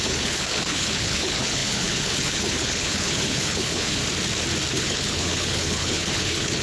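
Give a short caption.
Heavy rain falling steadily on a car, heard from inside the cabin, with a steady low hum from the car running underneath.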